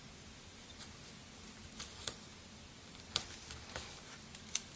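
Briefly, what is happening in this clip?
Sticker strips being peeled and pressed onto a paper planner page: scattered short paper crackles and fingertip ticks.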